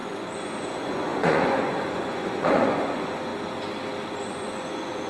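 Installation machine of projectors on a rail carriage running with a steady mechanical hum. Two sudden loud mechanical noises come about one and two seconds in, each dying away over about half a second, as the projectors shift position.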